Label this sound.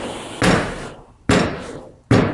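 stable door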